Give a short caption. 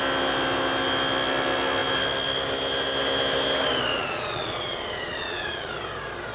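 SawStop table saw with a dado stack running at full speed through a test cut in a piece of ash.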